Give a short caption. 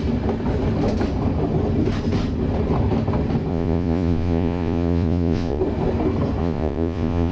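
Railway passenger coach running along the track: steady wheel-and-rail rumble.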